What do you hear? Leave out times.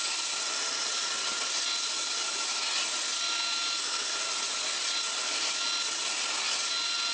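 Belt grinder running, with a steel knife blade cut from a plow disc pressed against the abrasive belt to grind its edge bevel: a steady, loud grinding hiss with a thin steady whine.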